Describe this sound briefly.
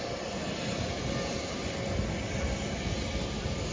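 Steady aircraft engine noise: a continuous rumble with faint steady tones in it.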